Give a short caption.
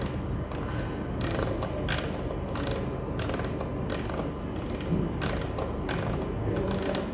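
Rotary speed knob on a Taisite AM110W-O laboratory overhead stirrer being turned.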